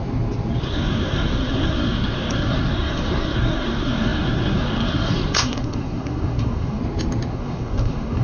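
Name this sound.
RC car parts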